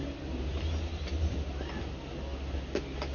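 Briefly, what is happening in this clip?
A steady low rumble with several sharp clicks and knocks scattered through it, as of objects being handled close to a phone's microphone.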